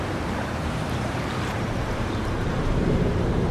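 Steady low rumble with a soft hiss of outdoor street ambience, swelling a little about two and a half seconds in.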